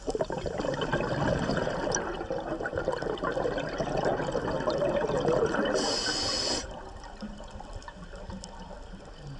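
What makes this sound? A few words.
scuba regulator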